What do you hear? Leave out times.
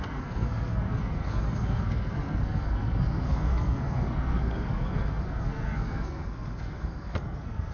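Steady low engine rumble of a small passenger ferry idling at the dock, with faint voices underneath.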